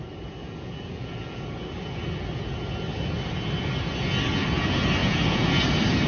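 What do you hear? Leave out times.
Twin rear-mounted turbofans of a large business jet on its takeoff roll at takeoff power: a high whine over a rumble, growing steadily louder as the jet rolls closer.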